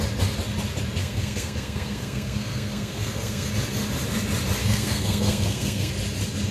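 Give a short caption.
Train of ethanol tank cars rolling past, a steady noise of steel wheels on the rails.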